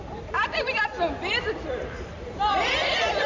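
Group of women's voices calling out over crowd chatter, with short calls about half a second in and a louder burst of many overlapping high voices in the last second or so.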